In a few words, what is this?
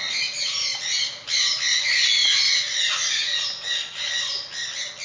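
birds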